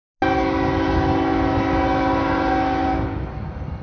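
Freight locomotive air horn sounding one long chord blast of about three seconds, then fading away.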